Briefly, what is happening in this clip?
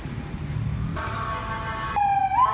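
Street traffic rumbling.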